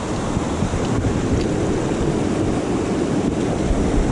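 Fast mountain creek cascading over boulders close by: a steady rush of white water.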